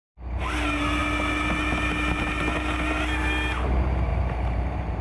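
A power-tool-like motor spins up about half a second in and runs steadily with a high whine. Near four seconds in it cuts back and dies away.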